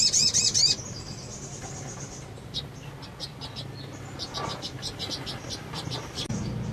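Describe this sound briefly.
Female sogon (little spiderhunter) calling.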